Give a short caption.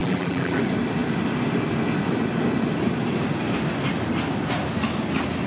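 A heavy freight train of loaded steel-coil cars rolling past close by, its wheels clacking rapidly over the rail joints.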